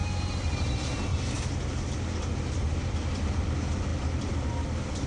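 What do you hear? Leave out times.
Scania OmniCity single-deck bus heard from inside its passenger cabin: steady low engine and road rumble while it runs, with a few short rattles.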